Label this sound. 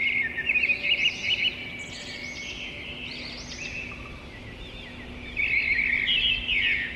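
bird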